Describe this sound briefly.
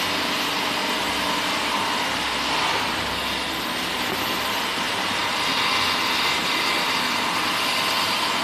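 3D dry powder blender machine running: steady mechanical noise from its motor and drive.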